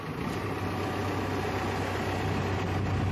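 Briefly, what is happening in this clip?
Caterpillar 420F backhoe loader's four-cylinder diesel engine running at a steady low idle.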